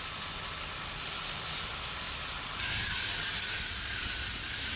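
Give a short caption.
Pressure washer running, its motor humming steadily under the hiss of the water jet blasting dirt off an inflatable dinghy's hull.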